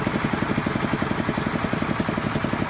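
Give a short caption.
Engine of a ride-on cricket pitch roller idling steadily, with an even, fast beat and no revving.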